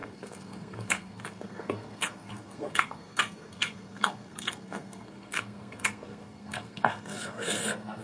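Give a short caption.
Close-miked eating of instant noodles and fried chicken by hand.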